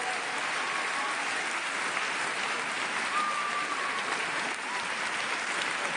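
Steady, dense applause: a crowd and choir clapping their hands together.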